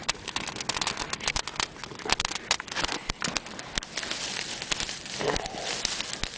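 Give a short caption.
Brushwood fire crackling steadily: burning twigs give off a dense run of small snaps over a soft hiss.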